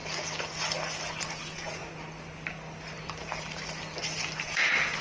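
Silicone spatula stirring and scraping a thick gram-flour, sugar and ghee mixture around a nonstick pan, with a few faint taps, over a steady low hum. A single short, sharp, loud sound comes near the end.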